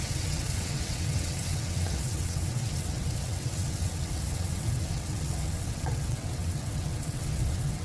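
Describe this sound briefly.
Oat-and-banana pancakes sizzling in a nonstick frying pan.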